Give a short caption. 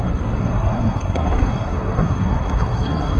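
City street traffic with a steady low rumble.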